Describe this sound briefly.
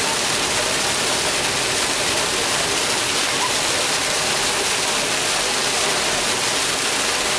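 Artificial waterfall: a column of water falling into a pool, splashing with a steady, even hiss.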